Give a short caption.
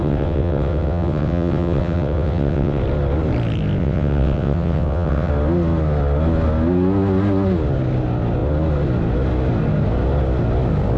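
Motocross bike's engine heard from an onboard camera, its pitch rising and falling again and again as the throttle is opened and closed.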